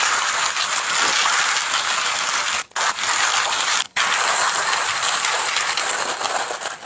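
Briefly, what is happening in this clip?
Timemore Chestnut Nano hand grinder cranked steadily, its burrs crushing medium-roast beans set fine for espresso at 8 clicks: a dense, continuous crunching grind.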